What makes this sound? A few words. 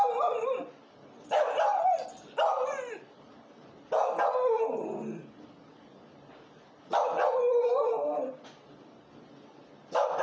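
dog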